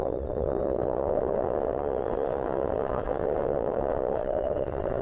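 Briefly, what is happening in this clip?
Airflow of a paraglider in flight rushing over an action camera's microphone.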